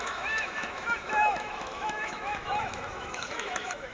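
Scattered short shouts and calls from footballers and spectators across a football pitch, with one louder shout about one and a half seconds in.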